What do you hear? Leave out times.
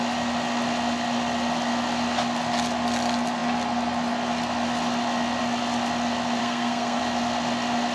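Outdoor air-conditioning condensing unit running: a steady hum with the rush of its fan.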